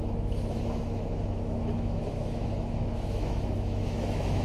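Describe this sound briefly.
A sightseeing boat's engine running with a steady low drone, mixed with water wash and wind noise on the microphone.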